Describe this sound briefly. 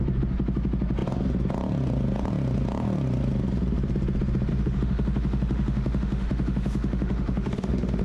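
Bajaj Pulsar NS200's single-cylinder engine running through a newly fitted aftermarket exhaust.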